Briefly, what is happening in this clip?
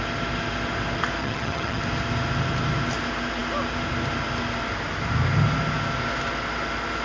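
Tow truck engine running steadily while its winch cable drags a car up a riverbank.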